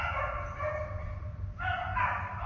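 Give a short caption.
A pack of rabbit hounds baying as they run a rabbit's track, with several drawn-out, overlapping cries one after another.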